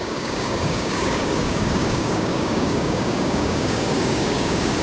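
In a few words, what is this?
ocean surf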